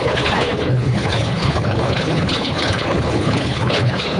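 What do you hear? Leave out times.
Hitachi hydraulic excavator's diesel engine running steadily under load as the bucket digs into hard, stony ground, with occasional short knocks and scrapes from the bucket in the soil.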